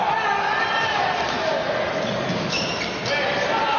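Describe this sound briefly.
Futsal match in an indoor arena: a referee's whistle ends just as the free kick is taken.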